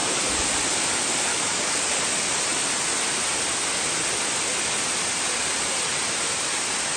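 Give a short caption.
Amicalola Falls waterfall: a steady, loud rush of falling water that stays even throughout.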